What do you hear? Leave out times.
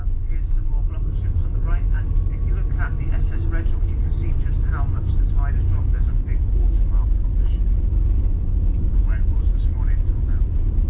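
Steady low rumble of a road vehicle driving, heard from inside the vehicle, with indistinct voices talking now and then.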